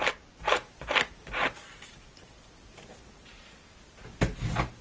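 A squeezed bottle of Elmer's Glue-All squirting glue onto a napkin piece, four short sounds about half a second apart. Near the end, a few quick scrapes and taps as the glued paper pieces are laid together and pressed down on a plastic cutting mat.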